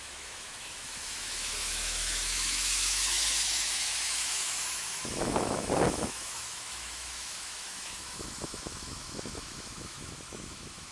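A car passing along the street, its tyre and engine noise swelling and then fading over a few seconds. About five and a half seconds in there is a short loud rumbling buffet, followed toward the end by a run of quick, irregular soft knocks.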